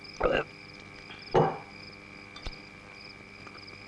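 A man gulping down a drink, with a few short swallowing sounds, the loudest about one and a half seconds in. Behind it runs a steady high chirring of night insects.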